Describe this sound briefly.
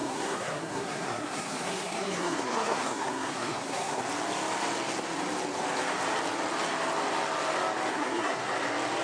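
Several dirt-track race cars running around the oval together, their engine notes overlapping and rising and falling continuously as they accelerate and ease off.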